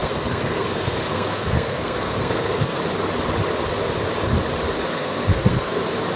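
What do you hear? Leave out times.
Steady rushing background noise, like air moving past the microphone, with a few soft low thumps scattered through.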